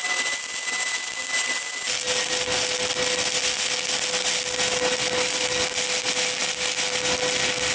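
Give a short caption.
Pulsed stick-welding arc from an HTP Inverarc 200 TLP running 7018 rod: a steady, loud crackle and sizzle, with a thin steady whine underneath.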